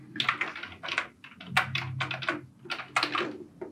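Computer keyboard keys tapped in a quick, irregular series of light clicks.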